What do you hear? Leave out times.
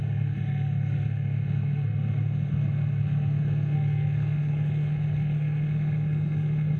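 Motorcycle engine holding a steady drone at motorway cruising speed, with wind and road rush over it; the pitch does not change.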